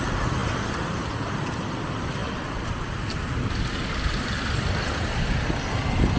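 Low rumble of road traffic and wind buffeting the microphone, swelling in gusts at the start and again near the end.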